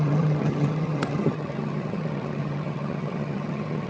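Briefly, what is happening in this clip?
Steady running noise of a moving vehicle heard from inside.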